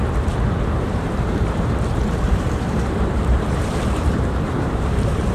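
Steady rushing wind and water noise with a low rumble underneath, even throughout.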